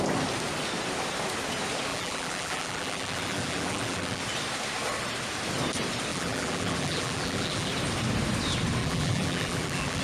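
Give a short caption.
Steady rain falling.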